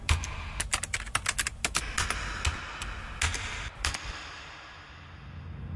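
A run of about twenty sharp, irregularly spaced clicks over a faint hiss, stopping about four seconds in.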